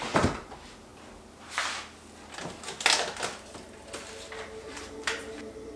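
Food being taken out of a refrigerator: a series of separate clunks, knocks and rustles of containers and a fridge drawer being handled.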